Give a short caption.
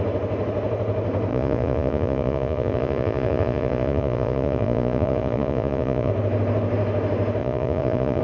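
Yamaha R3 motorcycle's parallel-twin engine running at low, steady revs as the bike rolls slowly.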